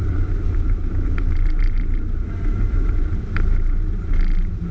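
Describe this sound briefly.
Cessna 172's engine and propeller running at low power as it rolls out after landing and taxis, heard inside the cockpit as a loud, steady low drone.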